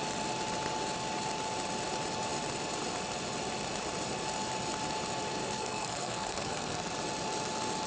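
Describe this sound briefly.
6010 stick electrode arc welding a downhill root pass in beveled steel plate at about 80–85 amps: a steady, harsh crackle with no breaks, a thin high steady tone beneath it.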